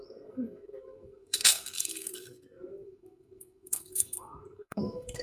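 Soaked rice grains tipped from a glass bowl into a steel bowl: a short rattling hiss of grains landing on the metal about one and a half seconds in, then a few lighter patters and one sharp click near the end, over a faint steady hum.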